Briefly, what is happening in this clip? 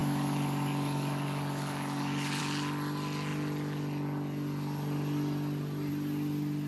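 Cummins inline-six turbo-diesel in a third-generation Dodge Ram pickup held at steady revs during a burnout. The engine note stays at nearly one pitch, wavering slightly, with a hiss above it.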